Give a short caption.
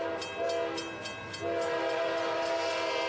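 A railroad grade-crossing bell rings fast and steadily while an approaching freight locomotive's air horn sounds a series of chord blasts. The blasts grow longer and louder as the train nears.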